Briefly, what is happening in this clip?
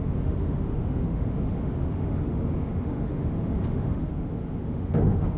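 Steady low room noise through a lecture-hall microphone.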